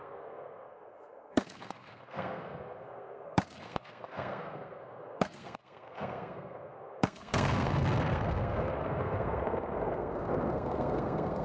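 Large pyrotechnic charge packed in a plastic tub going off: a steady hiss with four sharp cracks about two seconds apart, then a big blast about seven and a half seconds in, followed by a long, loud rumbling rush.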